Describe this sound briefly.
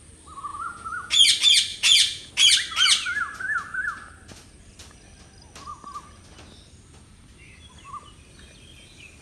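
Parrots calling.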